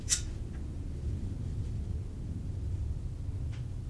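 Small clicks from wires and a hand tool being handled in a motorcycle headlight bucket: one sharp click about a third of a second in, then a faint tick just after it and another near the end, over a low steady background rumble.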